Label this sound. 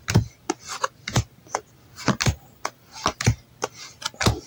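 playing cards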